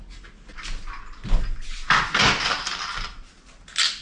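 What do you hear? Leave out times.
Wooden knocks and thuds from boards of a slatted bed base being handled and fixed in place.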